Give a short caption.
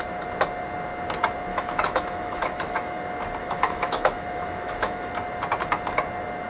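Typing on a computer keyboard: irregular key clicks, some in quick runs, with short pauses between words. A steady faint whine runs underneath.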